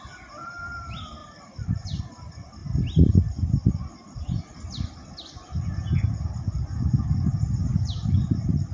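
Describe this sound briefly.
Village hillside ambience.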